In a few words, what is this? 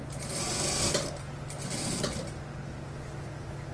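sewing machine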